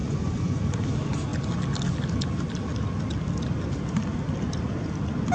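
Steady low outdoor rumble with faint scattered clicks. Near the end comes one short, loud, steady-pitched tone.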